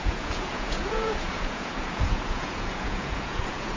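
Outdoor open-air ambience: a steady rushing noise with low buffets of wind on the microphone, and a faint short hooting call about a second in.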